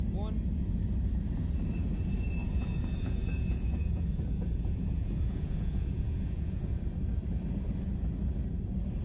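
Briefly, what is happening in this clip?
CSX freight train's cars rolling past with a steady high-pitched wheel squeal.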